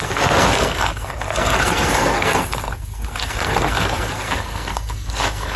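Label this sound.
tent fabric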